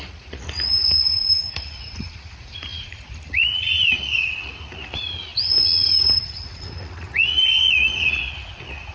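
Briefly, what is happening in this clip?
Distant shepherd's whistle commands to a working border collie: a string of long, held whistle notes, each starting with a quick upward slide, alternating between a higher and a lower pitch.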